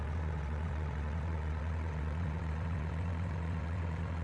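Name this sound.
truck engine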